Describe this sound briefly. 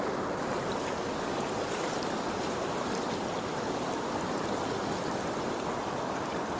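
Mountain stream rushing steadily, its water noise loud and close.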